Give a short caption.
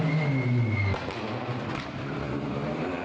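Rally car engines revving hard through the gears as the cars pass one after another, the pitch repeatedly climbing and dropping at each gear change and sweeping down under braking, with tyre noise on the wet tarmac.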